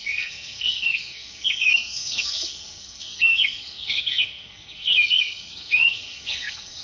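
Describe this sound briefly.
Many birds chirping and calling in short, quick repeated phrases.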